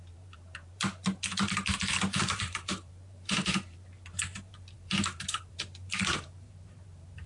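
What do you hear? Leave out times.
Typing on a computer keyboard: quick runs of keystrokes separated by short pauses.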